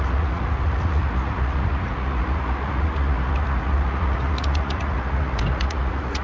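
Steady low outdoor rumble, with a few light clicks in the second half.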